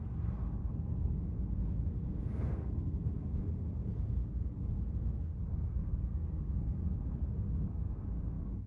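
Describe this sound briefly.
An electric power tool's motor hums steadily, dropping slightly in pitch.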